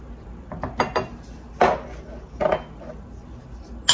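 Kitchenware clinking and knocking: a small bowl and silicone spatula tapped against a glass measuring cup while scraping in seasoning, then set down on the counter. A few light taps about a second in, two louder knocks, then a sharp clack near the end.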